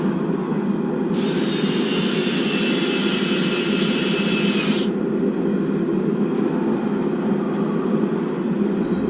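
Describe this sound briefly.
A steady low roar from a gas forge runs throughout.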